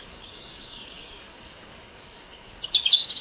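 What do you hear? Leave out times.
Small birds singing: a thin, high trill of repeated chirps.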